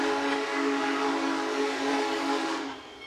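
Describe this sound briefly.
Union Pacific Big Boy 4014's chime steam whistle blowing long chord blasts.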